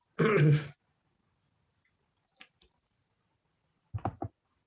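A short vocal sound from a man about half a second in, then silence broken by two faint clicks near the middle and brief voice fragments near the end.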